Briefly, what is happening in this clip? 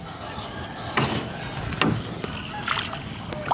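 Small wooden boat being rowed: oars dipping and sloshing in the canal water.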